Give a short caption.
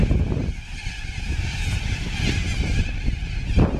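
A large flock of parrots calling overhead: a dense, high-pitched chorus that swells and fades, over a steady low rumble.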